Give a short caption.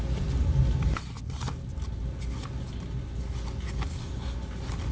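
Graphite pencil scratching across sketch paper in quick, uneven strokes, over a low steady hum.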